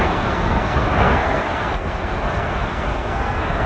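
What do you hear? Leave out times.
Steady rushing rumble of a phreatic steam-blast eruption, lava boiling off ground water and throwing up ash, mixed with wind buffeting the microphone.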